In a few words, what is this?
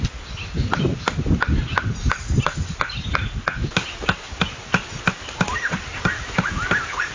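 tool strikes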